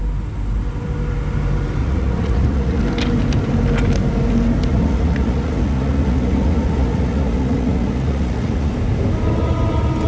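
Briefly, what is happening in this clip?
An empty coal train hauled by CC 202 diesel locomotives passing, a steady low rumble of engines and wagons.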